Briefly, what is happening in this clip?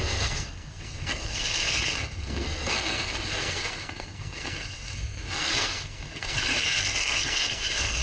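Snowboard sliding and scraping over packed snow in repeated swells, with wind buffeting the microphone.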